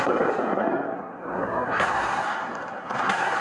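Airsoft gunfire: three short full-auto bursts, each a rapid rattle of shots, the first starting sharply right at the beginning.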